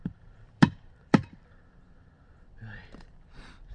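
A Cold Steel bowie knife chopping into a stick on a frozen wooden stump: two sharp chops about half a second apart, with a lighter tap just before. Softer noise follows near the end.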